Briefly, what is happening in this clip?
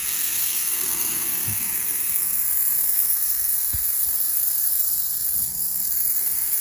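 Airbrush spraying paint in a steady, unbroken high hiss of air, laying on dark shading.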